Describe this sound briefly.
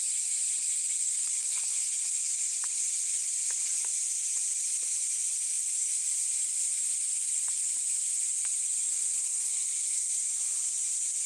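Dense chorus of singing insects.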